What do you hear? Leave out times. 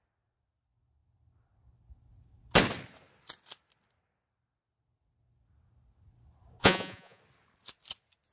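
Shotgun with a modified choke firing slugs.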